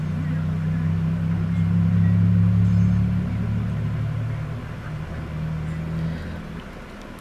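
A low motor drone that swells to its loudest about two seconds in, then fades out near the end.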